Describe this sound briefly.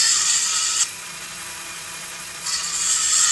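Dremel rotary tool with a cut-off wheel cutting axle slots into a diecast truck's base. The motor hums steadily.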